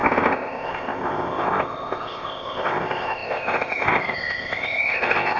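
A siren wailing slowly up and down: it rises, falls to a low point about two-thirds of the way through, then rises again. Underneath runs a steady rush of wind and road noise on the microphone.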